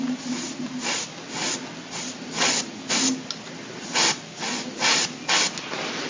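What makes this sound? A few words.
airbrush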